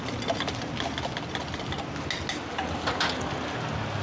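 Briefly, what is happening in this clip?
Metal utensils clinking and tapping against cookware.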